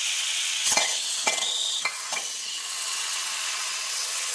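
Compressed air hissing steadily from an air blow gun into the back of a disc brake caliper, pressurising it to blow the piston seal out around the piston. A few sharp metal knocks come in the first two seconds or so.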